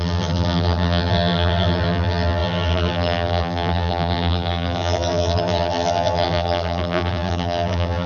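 Outdoor ambience: birds trilling in short repeated bursts over a steady low rumble, with a thin steady hum coming and going.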